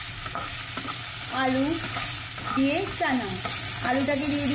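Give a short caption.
Diced potatoes sizzling steadily as they fry in hot oil in a non-stick pan, stirred with a metal spatula that scrapes and clicks against the pan.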